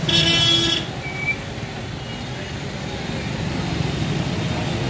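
Slow road traffic of cars and motorcycles moving close by, engines running steadily, with a vehicle horn sounding once for under a second just after the start and a short high beep about a second later.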